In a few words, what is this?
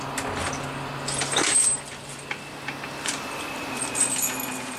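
metal jingle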